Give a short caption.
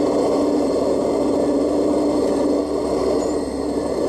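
RC Liebherr R970 SME model excavator's motor whining steadily while the arm and bucket work.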